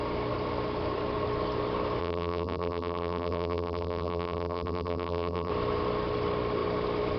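Aquarium pump running with a steady hum over an even hiss of moving water.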